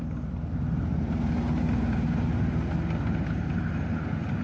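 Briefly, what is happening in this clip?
Engine of a 7¼-inch gauge miniature Class 47 locomotive running steadily, with wheels rolling on rail as it passes hauling a train of passenger cars.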